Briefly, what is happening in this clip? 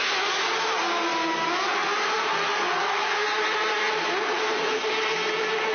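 A small car drifting in tight circles: its engine revving and its tyres squealing in a continuous, wavering squeal that rises and falls in pitch.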